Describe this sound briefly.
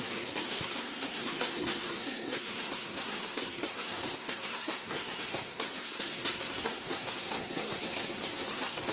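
The Sagardari Express passenger train running at speed, heard from an open window of the moving coach. Wind rushes past and the wheels clatter over the rails without a break.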